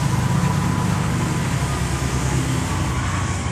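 An engine running steadily: a low hum under an even hiss, with no change in pitch.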